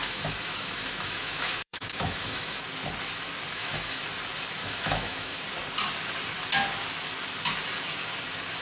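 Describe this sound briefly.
Spaghetti sizzling in a frying pan as it is tossed and stirred through its prawn sauce.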